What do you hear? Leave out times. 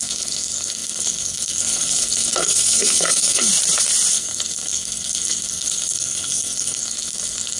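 Food frying in hot oil in a clay pot.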